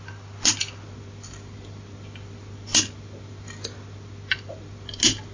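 Flush-cut wire cutters snipping excess resistor leads off a circuit board: three sharp snips a little over two seconds apart, with faint clicks between.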